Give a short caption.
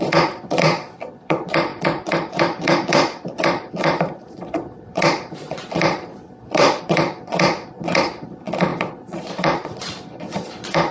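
Kitchen knife chopping on a wooden cutting board.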